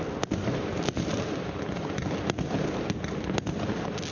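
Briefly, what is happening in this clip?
Many fireworks going off at once.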